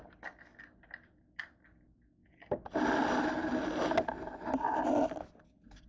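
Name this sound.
pill bottle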